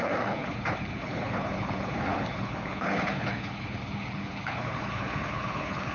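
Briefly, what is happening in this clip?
Flatbed tow truck running with its winch pulling the wrecked car up the tilted bed: a steady mechanical hum with several held tones.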